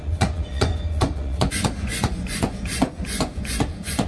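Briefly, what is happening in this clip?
Power hammer pounding a red-hot steel bar on its anvil die in a rapid, even run of sharp blows, with the machine's deep steady hum underneath.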